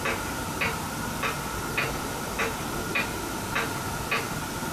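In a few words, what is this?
ticking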